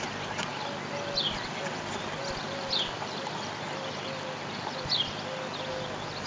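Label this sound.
bird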